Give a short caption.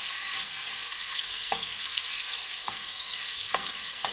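Hot oil sizzling in an aluminium pressure cooker while a wooden spoon stirs and taps against the pot.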